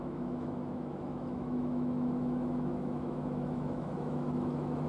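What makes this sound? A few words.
train engine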